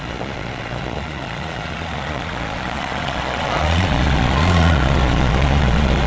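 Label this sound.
tractor engine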